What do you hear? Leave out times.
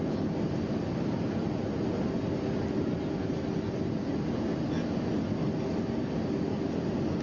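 Airbus A319 cabin noise in descent, heard from a seat over the wing: a steady low rush of airflow and jet engine, with a faint constant hum running through it.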